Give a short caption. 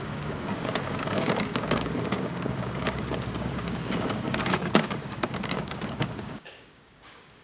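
Wooden-wheeled hand cart (Leiterwagen) rattling as it is pulled over asphalt.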